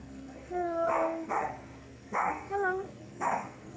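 Chihuahua barking: a drawn-out whining note, then a string of about five short, sharp, high-pitched barks.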